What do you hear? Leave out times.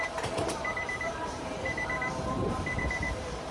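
Refuelling an SUV at a gas pump.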